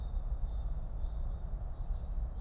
Berlin, NSG Bucher Forst - Bogensee, forest pond ambience
(remote microphone: AOM5024/ IQAudio/ RasPi Zero/ LTE modem)